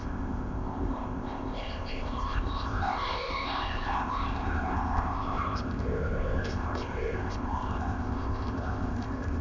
Binckhorst, Laak, The Netherlands - Policemen training at car park
Binckhorst.
Students of the police academy of the Hague which is located at Wegastraat 44 practice how to arrest suspects on a car park around the corner of their academy.
Recorded with two DPA 4060's and a Zoom H4 recorder.
Pegasusstraat, Laak, The Netherlands